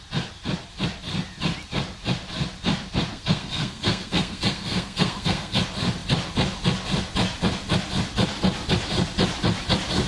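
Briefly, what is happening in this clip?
Two steam locomotives double-heading a passenger train, a USATC S160 2-8-0 leading and a Bulleid Merchant Navy Pacific behind, working hard up from a standing start.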